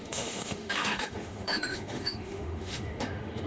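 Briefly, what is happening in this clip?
Polished stainless steel railing tube and elbow being handled on a tile floor: irregular metallic clinks and knocks, with a few short scrapes as the pieces are slid together.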